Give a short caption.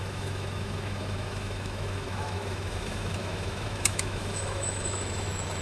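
Four-cylinder diesel engine of a Renault Scénic running steadily at idle. It has had a surging shake since an engine swap, which the mechanic suspects comes from a sensor. A few sharp clicks come from a screwdriver working on a sensor at the injection pump.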